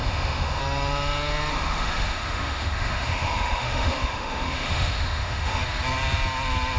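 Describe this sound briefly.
125 cc two-stroke kart engine heard onboard.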